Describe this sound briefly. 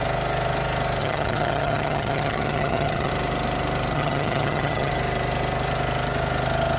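Motorboat engine running steadily with a constant hum and a steady mid-pitched tone.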